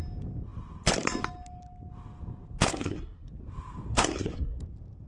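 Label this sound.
rifle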